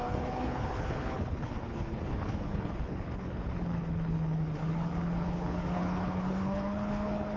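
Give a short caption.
2004 Chevrolet Cavalier mini-stock's tuned 2.2-litre four-cylinder engine at racing speed, heard from inside the cockpit, its pitch rising and falling in long swells as it accelerates and lifts around the oval.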